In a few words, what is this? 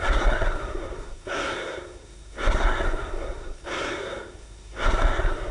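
breathing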